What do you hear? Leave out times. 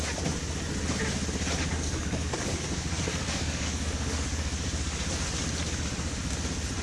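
ATV engine running steadily under way, a constant low drone with a steady hiss of noise over it.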